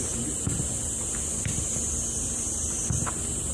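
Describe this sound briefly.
Jokgu ball being kicked and bouncing on the court: five sharp thuds at irregular intervals, over a steady high-pitched hiss.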